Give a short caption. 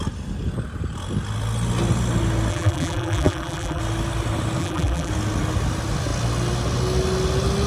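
Kubota M6040SU tractor diesel engines running steadily under load as the tractors work through mud.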